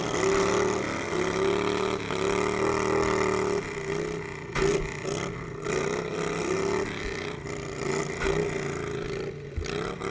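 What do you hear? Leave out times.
Riding lawnmower's small engine running close by, its pitch rising and falling again and again as it is revved and let off while driving. A few low thumps come through.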